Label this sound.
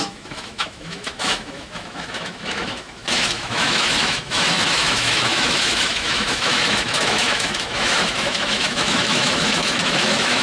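plastic bag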